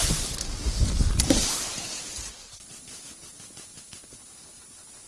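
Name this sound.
handling noise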